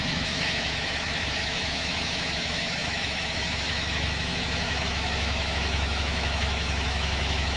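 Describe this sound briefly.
Sawmill machinery running steadily at idle with no log being cut: an even mechanical drone carrying a constant high whine.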